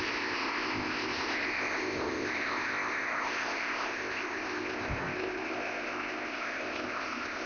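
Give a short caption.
Helicopter taking off: its engines and rotor run loud and steady as it lifts from the pad and climbs away overhead.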